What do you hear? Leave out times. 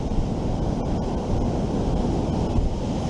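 Wind buffeting the microphone: a steady, loud, low rumble.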